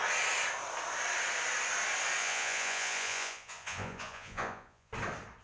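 Handheld steam cleaner hissing as it jets steam onto a plaster wall to soften old calsomine paint; the hiss starts abruptly and runs steadily, then breaks off and comes back several times in the last couple of seconds, with a few low dull bumps.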